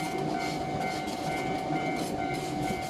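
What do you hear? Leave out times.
A level-crossing warning alarm sounds steadily while a Tobu 200-series limited express runs past close by, its wheels clattering over the rail joints.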